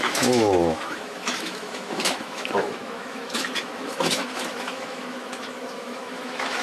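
Swarm of honeybees buzzing steadily around an opened wall hive, with scattered sharp clicks and knocks over the hum. A brief voice sounds just under half a second in.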